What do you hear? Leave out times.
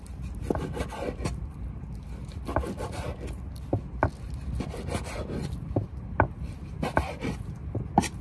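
Knife cutting raw chicken breast on a wooden cutting board, with irregular knocks of the blade on the board.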